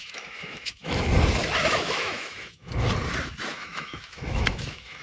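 A rider breathing hard close to the microphone: about three long breaths, each a rush of air with a low buffeting thump.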